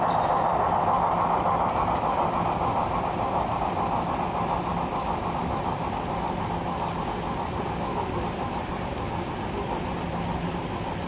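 HO scale model train running on the layout track, a steady rolling rumble of wheels on rail that grows gradually fainter.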